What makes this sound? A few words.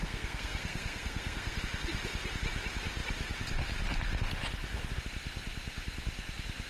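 river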